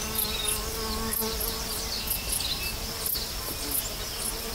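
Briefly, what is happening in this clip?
Bees buzzing, a faint hum that swells and fades as they fly past.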